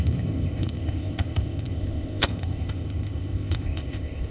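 Screwdriver turning a worm-drive hose clamp on an outboard's fuel line, giving sparse small clicks, one louder about halfway through, over a steady low rumble.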